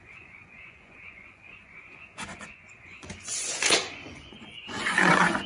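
A steel tape measure retracting with a whir and snapping shut about three and a half seconds in. Then a square is set on the board and a pencil scrapes along it, marking a cut line. Faint rhythmic chirping runs in the background during the quiet first half.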